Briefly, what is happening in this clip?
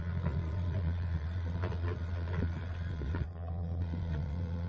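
Mini excavator's diesel engine running hard under hydraulic load as the machine works its boom and bucket to pull itself out of deep mud.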